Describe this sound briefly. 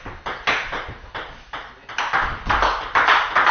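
Table tennis rally.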